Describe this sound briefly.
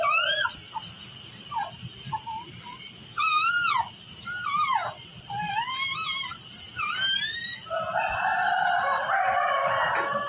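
Chickens calling.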